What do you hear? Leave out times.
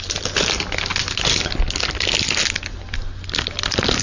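Close-miked ASMR ear-licking mouth sounds.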